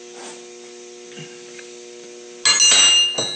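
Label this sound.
mains hum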